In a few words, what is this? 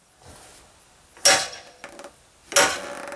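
pry bar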